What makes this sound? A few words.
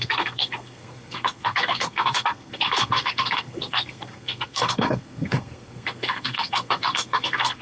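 keyboard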